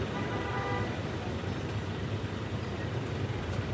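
Small box truck's engine running as it pulls away along the street, with a steady low rumble. A brief vehicle horn toot sounds about half a second in.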